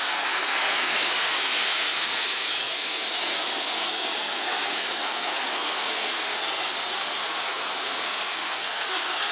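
Ocean surf washing onto a sandy beach, a steady rushing noise that swells slightly about half a second in.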